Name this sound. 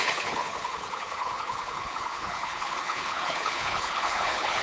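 train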